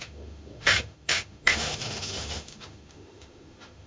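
A match being struck to light a candle in the dark: two sharp strikes about a second in, then a scrape that catches into a hissing flare lasting almost a second.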